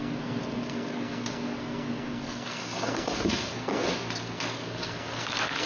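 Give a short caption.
Cut plastic shipping strapping and a cardboard crate being handled.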